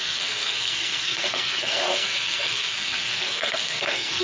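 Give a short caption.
Pork chops sizzling in a hot pan, with scattered light clicks of metal tongs.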